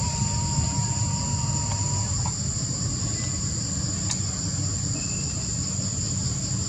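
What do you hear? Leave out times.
Insects droning steadily in a high, continuous buzz, over a low rumble.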